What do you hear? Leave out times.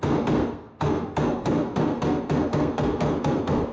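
Gunshots, each with a short ringing tail.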